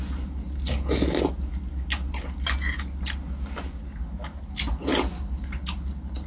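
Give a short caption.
Close-up mouth sounds of a person eating saury kimchi stew from a metal spoon: chewing and sipping, with many short sharp clicks scattered throughout.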